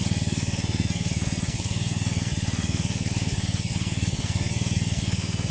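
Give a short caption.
A steady, unchanging hiss like spraying water, with a low hum beneath it.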